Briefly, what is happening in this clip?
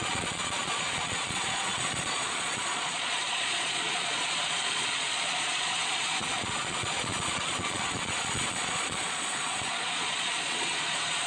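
Sawmill band saw running steadily, its noise swelling several times as the blade cuts through red meranti timber being sawn into boards.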